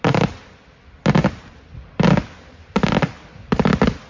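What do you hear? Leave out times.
Daytime fireworks.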